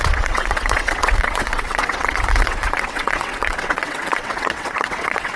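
Crowd applause: many hands clapping together in a dense, irregular patter. A low rumble underneath fades out about three seconds in.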